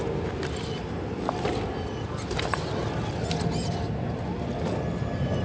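Traxxas TRX-4 RC crawler's electric motor and gear drive whining faintly and unevenly as it crawls over rocks, with a few sharp clicks of its tyres and chassis knocking on stones, over a steady low rumble.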